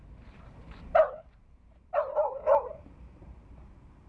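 A dog barking: one sharp bark a little after a second in, then a quick run of three barks near the middle.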